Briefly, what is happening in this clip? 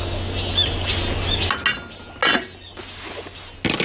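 Small birds chirping.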